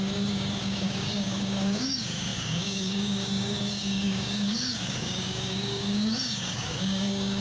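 Small petrol engine of a concrete poker vibrator running steadily while the vibrating poker is worked into fresh concrete, its pitch briefly rising and dipping three times.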